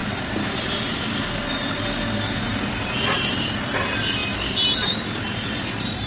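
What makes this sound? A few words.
spoon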